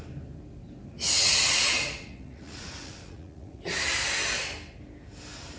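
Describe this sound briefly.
A woman breathing hard from exertion during lunges.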